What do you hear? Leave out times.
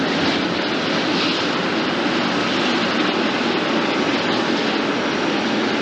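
Boeing 777-300ER jet engines running with a steady, even noise that holds at one level throughout.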